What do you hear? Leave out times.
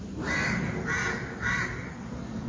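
A crow cawing.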